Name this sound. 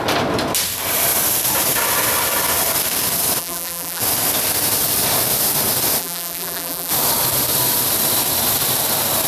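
roller shutter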